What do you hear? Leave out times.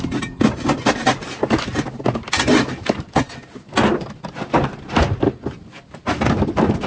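Long-handled metal shovel scraping and knocking on the rat pens' slatted and brick tops in quick, irregular strokes, clearing off dirt.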